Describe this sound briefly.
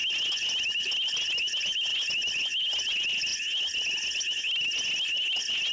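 A dense night chorus of insects trilling steadily at a high pitch.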